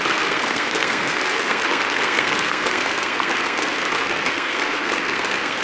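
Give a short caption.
Audience applauding, many hands clapping at a steady level.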